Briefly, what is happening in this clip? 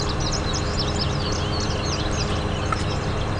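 Birds singing in two bursts of rapid high trills, with a short run of even chirps between them, over a faint steady low hum.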